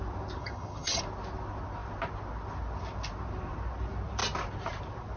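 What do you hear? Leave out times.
Scattered sharp clicks and light taps of hard plastic and metal as a motorcycle GPS mount is handled and worked loose.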